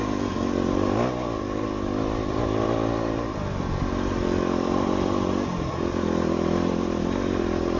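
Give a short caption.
Dirt bike engine heard from on board while riding a dirt trail, its revs rising and dropping again and again as the throttle is worked.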